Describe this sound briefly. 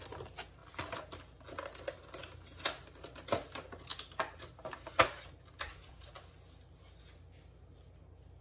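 Clear plastic clamshell container of salad greens being opened and handled.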